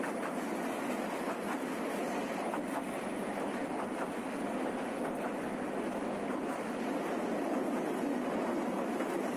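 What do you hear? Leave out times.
Bangladesh Railway Kalni Express passenger train running at speed, heard from on board: a steady rumble of wheels on rails with clickety-clack over the joints.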